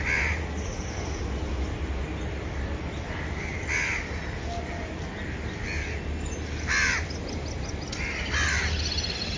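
Wild birds calling: a few loud calls spaced several seconds apart, with fainter high chirps from smaller birds between them. A steady low hum runs underneath.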